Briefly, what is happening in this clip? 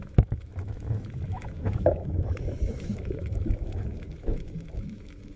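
Muffled underwater noise heard through a submerged camera: a constant low rumble of water, with two louder rushing, bubbling bursts and scattered sharp clicks and knocks.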